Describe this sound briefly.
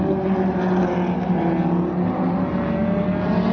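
A field of dirt-track stock cars racing together around a dirt oval, several engines running hard at once. Their pitch rises and falls as the cars lift and get back on the throttle through the turns.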